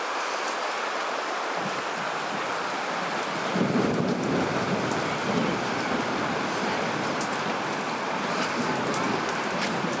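Rain after a thunderstorm: an even hiss of falling and dripping water with scattered small ticks of drops. About three and a half seconds in, a low rumble joins and carries on under the hiss.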